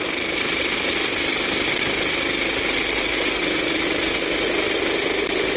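Motion-picture camera running: a steady mechanical whirr that grows slightly louder.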